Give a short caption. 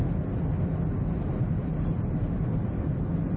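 Airplane cabin noise in flight: a steady low rumble with hiss above it from the engines and airflow, unchanging throughout.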